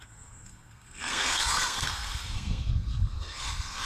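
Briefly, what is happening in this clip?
Tamiya radio-controlled rally car driving on concrete.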